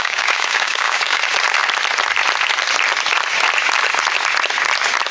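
An audience applauding, many hands clapping at once.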